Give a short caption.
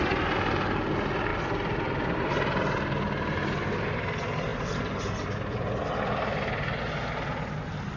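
Helicopter flying overhead.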